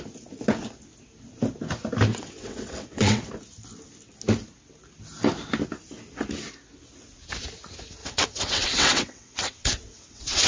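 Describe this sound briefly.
Jigsaw puzzle pieces and dry dirt being handled on carpet.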